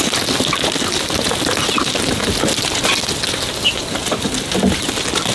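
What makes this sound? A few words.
chicken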